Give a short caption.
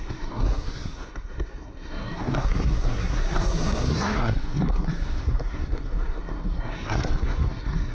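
Wind buffeting the on-bike camera's microphone during a fast mountain-bike descent, with the tyres on the dirt trail and the bike rattling and knocking over rough ground.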